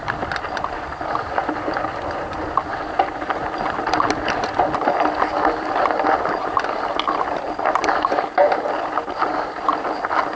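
Mountain bike rolling along a dirt and gravel road: a steady crunch of tyres on the surface, with frequent clicks and rattles from the bike.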